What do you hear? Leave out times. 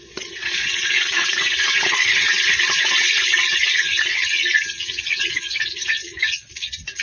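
Hot oil sizzling in a brass pot as a ladle stirs in sugar to caramelise it for the curry's colour.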